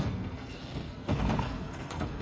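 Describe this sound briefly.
Mack front-loader garbage truck working a pickup: the engine and hydraulics rise and fall in pitch as the arm cycles.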